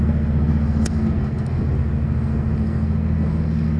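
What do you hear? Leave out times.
Diesel passenger train heard from inside the carriage as it runs past the station: a loud, steady low engine drone with running noise.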